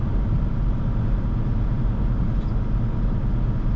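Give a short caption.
Semi truck's diesel engine and road noise heard from inside the cab while driving at highway speed, a steady low drone.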